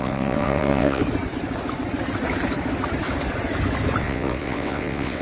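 Cyclone wind buffeting a phone microphone in heavy rain, a steady rumbling rush. About a second in, a long drawn-out call ends.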